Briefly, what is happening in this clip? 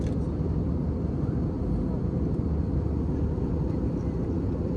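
Steady cabin noise of an Airbus A320-200 in flight: a constant low rush of engines and airflow. Faint clicks and rustles come from handling the seat-back pocket and the paper safety card.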